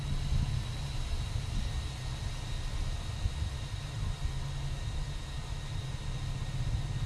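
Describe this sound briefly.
Hot-air rework station blowing a steady stream of hot air, heard as a low rumble of air rushing, while it melts solder paste in an eMMC reballing stencil.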